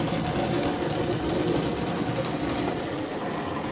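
A small-scale model train, a diesel locomotive hauling coaches, running steadily along the track at about 60 scale miles an hour: an even rattle of wheels on rail with a faint motor hum.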